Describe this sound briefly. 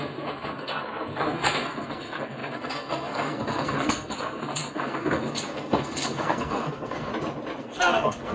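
Mahjong tiles clicking and clacking as players draw, discard and push them on the tabletop, over a murmur of voices.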